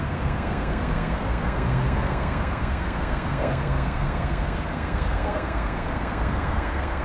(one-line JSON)
{"title": "Ulica Moše Pijade, Maribor, Slovenia - corners for one minute", "date": "2012-08-08 15:18:00", "description": "one minute for this corner - ulica moše pijade, yard", "latitude": "46.55", "longitude": "15.64", "altitude": "281", "timezone": "Europe/Ljubljana"}